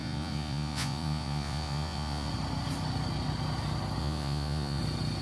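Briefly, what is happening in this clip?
Steady low mechanical hum with a thin, constant high whine above it.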